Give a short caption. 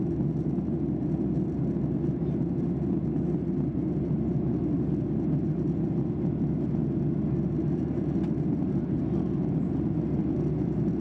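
Steady cabin roar of a Boeing 737-800 in flight, its CFM56-7B engines and the airflow heard from a passenger seat as a low, even rumble.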